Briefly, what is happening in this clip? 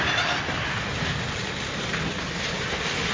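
Freight cars rolling slowly through a rail yard during switching: steel wheels rumbling and clicking over rail joints, with brief high wheel squeals and a few clanks now and then.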